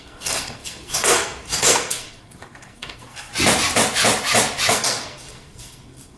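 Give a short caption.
Airsoft guns firing.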